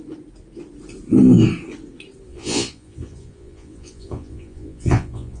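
A person eating a noodle dish: quiet chewing and soft spoon and fork sounds. About a second in there is a short, loud vocal noise from the eater, about a second later a breath, and a short sharp sound near the end.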